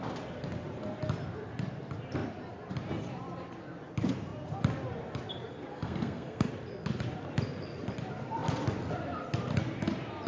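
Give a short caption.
Several basketballs bouncing on a hardwood gym floor during warm-ups, an irregular run of thumps, over the low chatter of people talking in the gym.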